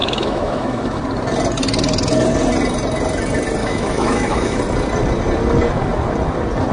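Go-kart engine running steadily at speed, heard from the driver's seat, with a brief knock about two and a half seconds in.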